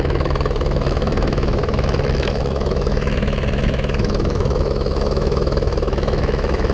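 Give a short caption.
AS350 single-engine turbine helicopter flying in and coming to a hover nearby.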